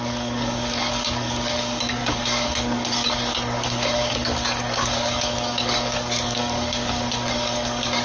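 Stand mixer motor running with a steady hum as its dough hook kneads enriched bread dough, which still needs further gluten development. The dough knocks against the steel bowl in frequent light clicks.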